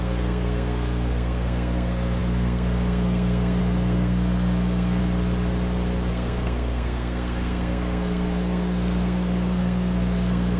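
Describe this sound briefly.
Steady electrical mains hum with a layer of hiss; no other sound.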